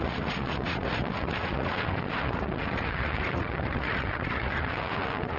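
Loud wind rushing over the bare camera microphone slung under a radio-controlled plane in flight, mixed with the sound of its motor and propeller.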